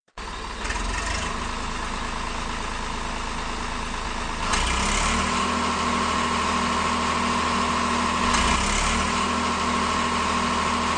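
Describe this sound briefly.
Small electric DC motors of a homemade model tractor and its rice-transplanting mechanism running, a steady whir that starts abruptly.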